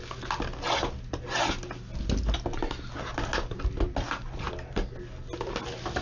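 A cardboard 2014 Panini Select football hobby box and its packs being handled and slid across a table: scattered rustles, scrapes and light knocks.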